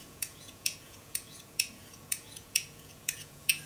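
A pair of hollow 12 mm metal circular knitting needles tapped tip against tip, making sharp metallic clicks about twice a second.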